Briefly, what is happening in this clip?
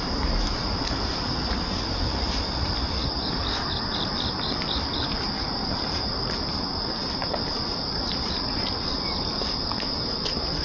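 Evening chorus of crickets and other singing insects: a steady high trilling.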